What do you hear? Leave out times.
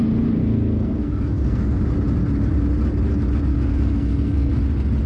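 Street stock race car engine heard from inside the cockpit on a dirt track, held at steady revs with two brief lifts of the throttle.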